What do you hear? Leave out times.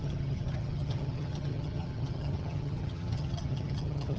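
Squid-fishing boat's diesel engine running steadily, a loud low hum heard on deck over wind and sea noise.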